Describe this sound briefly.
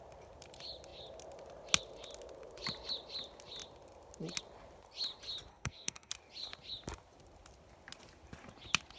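A small bird chirping in short high notes, several quick chirps at a time in a few clusters, over a scatter of sharp clicks and ticks.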